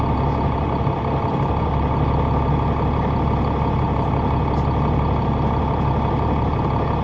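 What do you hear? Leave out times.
The Caterpillar C9 ACERT diesel engine of a 2004 Neoplan AN459 articulated transit bus, heard on board from the rear seats, running with a steady drone.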